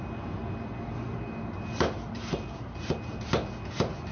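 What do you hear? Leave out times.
Knife cutting young green papaya into thin strips on a chopping board: irregular sharp taps of the blade hitting the board.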